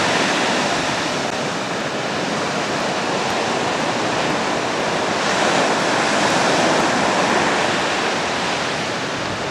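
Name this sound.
ocean waves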